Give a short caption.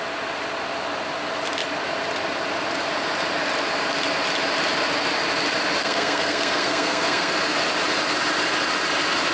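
Freight train passing close by.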